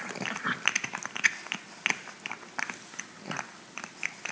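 Pug chewing on a plush Cookie Monster toy's squishy eyeballs: irregular faint chewing clicks, coming thickest in the first second and a half.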